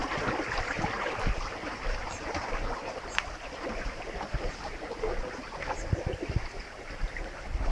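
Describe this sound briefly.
Water running steadily in a concrete irrigation channel, a constant rush, with occasional light ticks and rustles over it.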